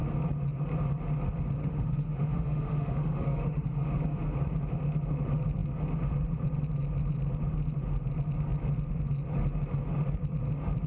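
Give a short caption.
Steady rush of wind and tyre noise on a bicycle-mounted action camera riding at speed on an asphalt road, mostly a low rumble that holds even throughout.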